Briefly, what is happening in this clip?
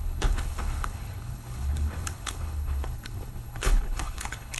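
Cardboard packaging being opened by hand: a seal torn and the box flaps worked, giving scattered crackles and clicks with a few sharper snaps.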